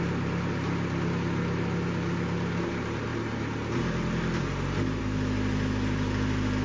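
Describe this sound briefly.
Kubota compact tractor's diesel engine running just after starting, with a steady note.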